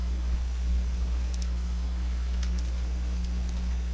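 About four faint, separate clicks from a computer's mouse and keys, over a steady low electrical hum.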